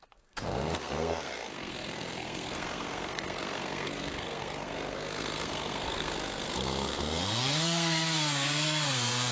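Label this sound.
chainsaw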